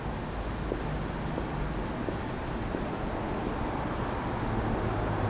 Berlin: Vermessungspunkt Maybachufer / Bürknerstraße - Klangvermessung Kreuzkölln ::: 12.10.2011 ::: 02:31